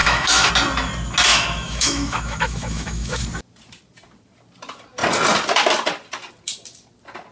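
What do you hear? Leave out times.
Dog panting hard.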